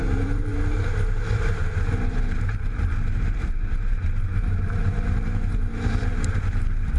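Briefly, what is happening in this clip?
Exhaust of a 2015 Audi A7 3.0 BiTDI with a twin-turbo V6 diesel and sport exhaust, on the move. The engine note climbs in pitch and drops back several times as the car accelerates and eases off, over a steady low road rumble.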